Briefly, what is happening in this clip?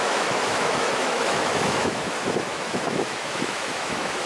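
Ocean surf of about 1.5 m breaking and washing ashore in a steady rush, with wind buffeting the microphone.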